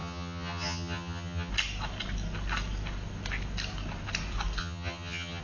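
Lobster shell and meat being pulled apart by hand and chewed close to the microphone: irregular sharp clicks and crackles over a steady low hum.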